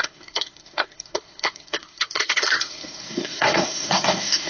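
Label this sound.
frying pan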